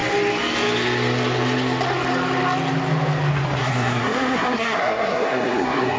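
Several race car engines running hard at once as a pack of GT cars drives through a corner, their notes overlapping and shifting in pitch. About four and a half seconds in, one engine note drops sharply as a car goes by.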